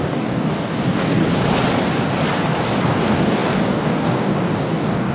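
Ocean surf washing onto a beach, with wind: a steady rush of water and air.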